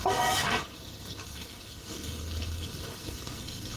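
Food frying in hot oil in a karai (wok) on a mud stove, a steady faint sizzle, with a brief loud hiss about half a second in.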